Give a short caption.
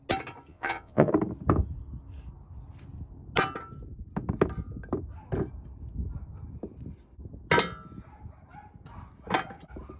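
Hammer blows on a steel socket, driving the old rubber bushings out of a 1997 Dodge Ram 3500 front lower control arm.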